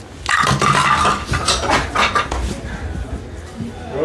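Clatter of small hard objects being handled on a table: a quick run of clicks and knocks starting about half a second in, then scattered clicks with one sharp click about two and a half seconds in.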